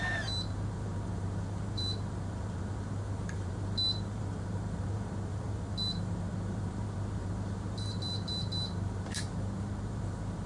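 Automatic rotating hair curler: its motor whirs briefly with a wavering pitch as it draws the hair into its chamber, then it gives a short high beep about every two seconds while the curl heats, and a rapid run of four beeps signals the curl is ready. A sharp click follows as the curler is opened, over a steady low electrical hum.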